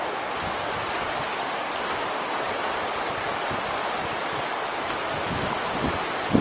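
Steady rush of river water flowing past the bank, with one low thump near the end.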